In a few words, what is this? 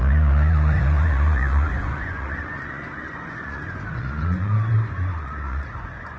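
siren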